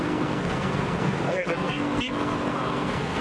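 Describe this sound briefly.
Inside the cabin of a BMW M3 on the move: the V8 engine and tyre and road noise run steadily at a constant level.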